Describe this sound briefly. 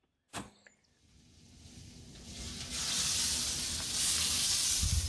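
Scattered knocks and clatters from handling while the pork shoulder is loaded into the home-built electric smoker.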